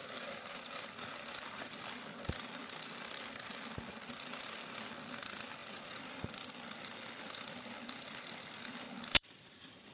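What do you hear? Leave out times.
Battery-powered toy train engines running coupled together on plastic track, their small motors and gears whirring and their wheels rattling and clicking over the track.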